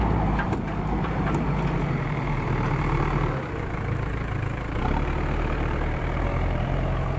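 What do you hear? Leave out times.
JCB backhoe loader's diesel engine running close by, its revs stepping up and down repeatedly as the machine works.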